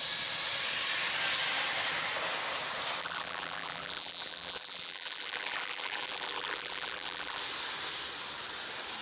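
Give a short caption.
O gauge Lionel Smithsonian NYC Dreyfuss Hudson model train with its passenger cars rolling past on metal rails.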